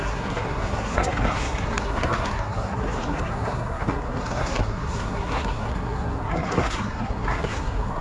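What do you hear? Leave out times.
Hooked chum salmon splashing in the river close to the bank in irregular bursts, over a steady rumble of wind on the microphone.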